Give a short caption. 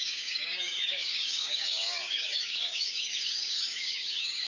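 Many caged oriental magpie-robins (kacer) singing at once in a competition duel: a dense, continuous chorus of fast, high whistles, trills and chatter with no pauses.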